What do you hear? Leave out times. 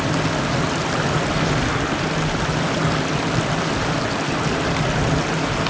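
Small river's water running steadily, a continuous rushing with a low, steady hum beneath it.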